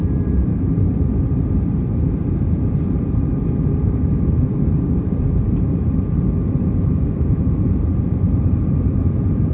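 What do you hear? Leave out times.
Cabin noise inside an Airbus A319 airliner in flight, heard from a window seat over the wing. Engines and rushing air make a steady deep roar, with faint humming tones that slowly drift in pitch.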